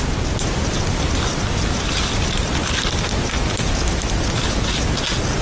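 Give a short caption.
A small resealable plastic zip bag being handled and picked open at its seal by fingers: light crinkling of the plastic with a few sharp clicks scattered through.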